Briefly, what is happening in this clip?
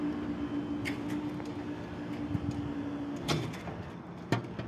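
Level crossing equipment as the barriers rise.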